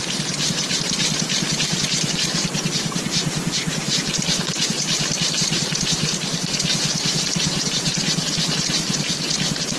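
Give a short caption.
Nitrile-gloved hands working a felt polishing disc onto a threaded steel rod: a dense, fine rustling and scraping of glove on felt and metal.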